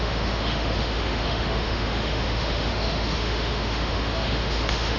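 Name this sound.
ambience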